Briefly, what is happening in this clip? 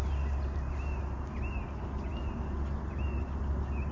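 Wind buffeting the microphone.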